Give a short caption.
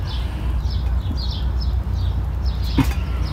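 Outdoor ambience.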